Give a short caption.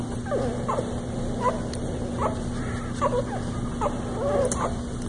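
Newborn puppies nursing, giving many short, high squeaks and whimpers scattered throughout, over a steady low hum.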